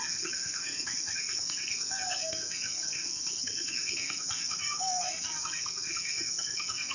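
Steady high-pitched drone of insects such as cicadas or crickets, with many short bird chirps and calls scattered over it and a few brief falling notes.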